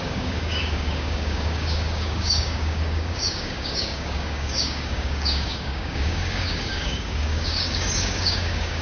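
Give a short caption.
Birds chirping in short, scattered calls over a steady low outdoor rumble.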